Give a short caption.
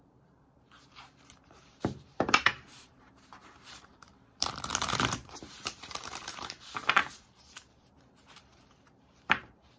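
A deck of oracle cards shuffled by hand: bursts of riffling and sliding cards.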